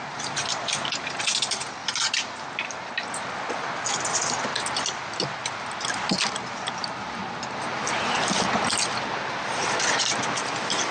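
Kayak and fishing gear knocking, clicking and scraping against a fallen tree trunk and its branches as the kayak is pulled under it by hand: many scattered sharp knocks and rattles over a steady background hiss.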